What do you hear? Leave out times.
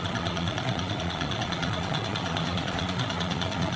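Homemade magnet engine rig running, its small 12 V DC electric motor driving the magnet-coupled crankshafts.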